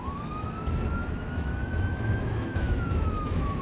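Emergency vehicle siren on a slow wail, rising for about two and a half seconds and then falling, heard from inside a moving vehicle with engine and road rumble underneath.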